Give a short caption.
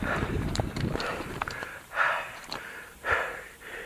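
Mountain bike tyres crunching and rattling over a loose, rocky gravel track in uneven crackles.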